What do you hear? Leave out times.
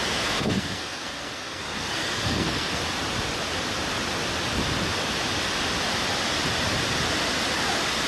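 Waterfall pouring into its plunge pool.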